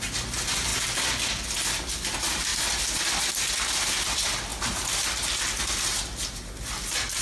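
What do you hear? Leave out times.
Entlebucher puppies' paws and claws pattering and scrabbling on a hard floor, many small irregular clicks and taps.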